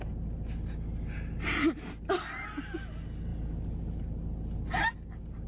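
A gasp, then laughter from a man and a woman in short outbursts about two seconds in and again near the end, over a steady low rumble inside a car.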